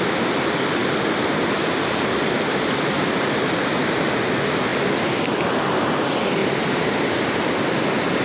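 Water pouring over a dam spillway into the tailwater: a loud, steady rushing roar of falling and churning water.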